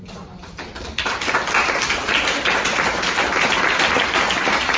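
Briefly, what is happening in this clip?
A crowd of guests applauding.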